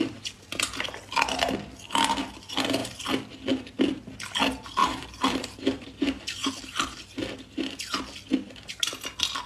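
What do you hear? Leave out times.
Hard clear ice being bitten and chewed.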